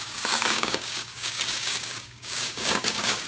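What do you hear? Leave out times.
Clear plastic wrap and bubble wrap being pulled off and bunched up by hand: irregular crinkling and crumpling rustles that come and go, with a faint steady low hum underneath.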